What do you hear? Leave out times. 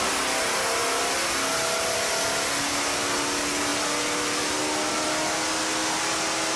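Turbocharged Banks diesel dragster engine running on an engine dyno, loud and steady.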